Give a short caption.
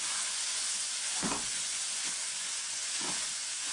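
Chopped chicken and ham sizzling in a skillet as they heat through, with a steady high hiss.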